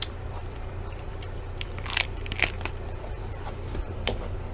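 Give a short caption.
Close-up crunching and chewing of a fresh lettuce leaf.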